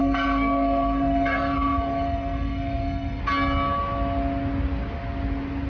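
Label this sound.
church bell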